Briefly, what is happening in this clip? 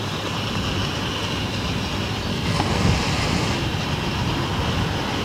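Wind buffeting the microphone.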